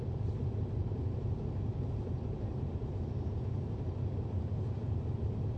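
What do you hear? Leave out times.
Cabin sound aboard a 2011 NABI 40-SFW transit bus: its Cummins ISL9 inline-six diesel running with a steady low rumble.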